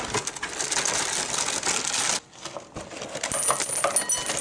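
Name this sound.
cereal pouring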